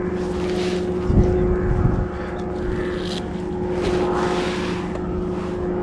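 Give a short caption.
Steady motor drone holding one even pitch.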